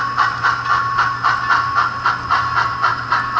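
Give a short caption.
Sound decoder in an HO-scale brass N&W K1 steam locomotive model playing steady, rhythmic exhaust chuffs with a hissing edge through the model's small onboard speaker as the engine runs.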